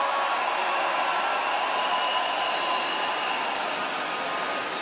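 Large congregation applauding and cheering, a dense, steady crowd noise that eases slightly toward the end.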